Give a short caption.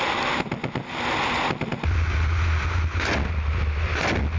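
Ka-52 attack helicopter in flight, heard from an onboard camera: steady turboshaft engine and coaxial rotor noise with wind rush, broken several times by short bursts of rapid bangs as its weapons fire.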